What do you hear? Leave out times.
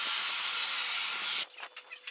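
A power tool sanding wood with a sandpaper strip.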